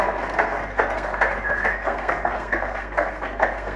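A small audience applauding, many separate hand claps overlapping.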